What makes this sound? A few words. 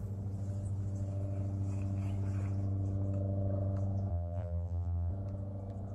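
motor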